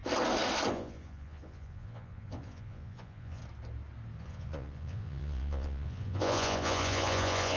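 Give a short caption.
Cordless power tool spinning a socket on a car's hood hinge bolts, loosening them. It runs in two bursts.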